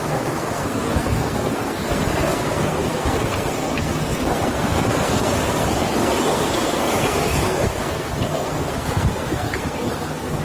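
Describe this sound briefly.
Small waves lapping against a rocky shore with wind on the microphone, a faint steady low hum underneath, and a couple of brief knocks.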